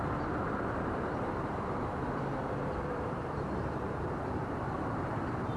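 Steady low outdoor background rumble with no distinct sound standing out.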